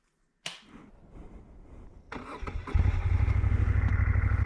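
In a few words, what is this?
motorcycle engine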